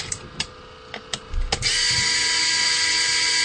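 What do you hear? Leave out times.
Small electric screwdriver driving screws.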